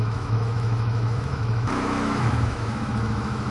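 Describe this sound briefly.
An engine running steadily.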